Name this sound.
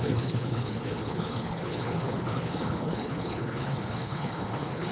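cricket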